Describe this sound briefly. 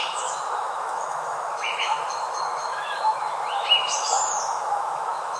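Wild songbirds singing and calling: a dense mix of short chirps, whistles and quick rising and falling notes, over a steady background hiss.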